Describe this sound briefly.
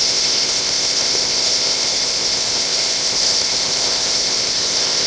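Granite-cutting saw running loud and steady.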